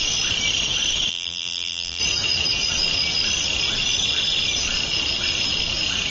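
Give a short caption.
Insects, cricket-like, chirping in a steady background chorus.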